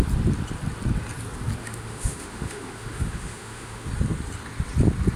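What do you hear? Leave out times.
Wind blowing across a phone's microphone, rumbling in irregular gusts over a faint steady hiss.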